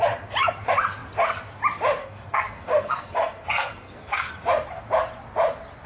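Samoyed barking in a rapid, steady string of sharp, high barks, about two to three a second.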